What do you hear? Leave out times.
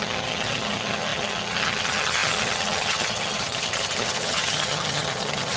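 A pack of compact sedan race cars running laps together, several engines held at high revs at once, their pitches shifting up and down as the cars pass.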